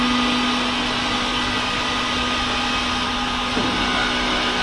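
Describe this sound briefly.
Small electric motor of a CROSSRC WT4 RC tow truck's flatbed mechanism running with a steady whine as the loaded bed tilts and slides back into place.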